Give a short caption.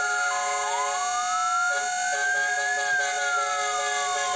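Several fire-engine sirens sounding at once.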